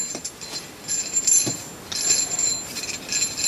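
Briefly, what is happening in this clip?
Metal parts of a turbocharger's core squeaking against each other as the shaft and wheel are twisted loose by hand: a high metallic squeal that rings in repeated stretches, with a few sharp clicks.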